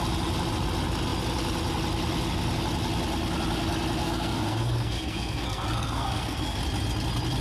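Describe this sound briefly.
Pickup V8s idling at a drag-strip start line.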